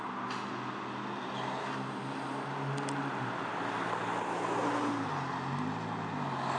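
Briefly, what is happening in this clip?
A fire engine's diesel engine runs as the truck pulls out.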